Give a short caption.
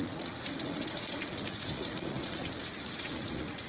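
Heavy tropical rain falling steadily.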